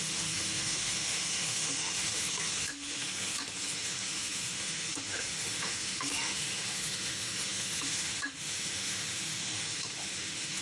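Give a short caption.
Beef, onion and garlic sizzling as they stir-fry in a nonstick pot, with a metal spoon scraping and clicking against the pan now and then.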